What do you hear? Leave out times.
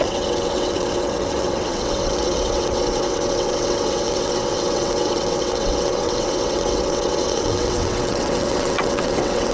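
Pool filter pump motor humming steadily.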